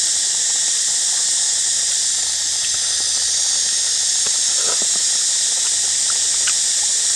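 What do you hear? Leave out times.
Steady high-pitched hiss of outdoor background noise, with a few faint, short sipping and slurping sounds as soup is sipped from a bowl and eaten with chopsticks.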